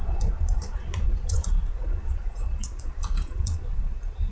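Typing on a computer keyboard: a run of irregular key clicks, including the space and enter keys, over a low steady hum.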